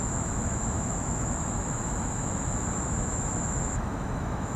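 Night-time outdoor ambience: a steady low rumble of distant traffic, with a continuous high, thin whine over it that drops out briefly about four seconds in.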